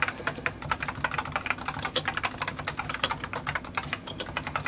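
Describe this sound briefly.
Continuous fast typing on a Realforce RGB keyboard with Topre electro-capacitive switches: a dense stream of key strokes, broken by a few short pauses.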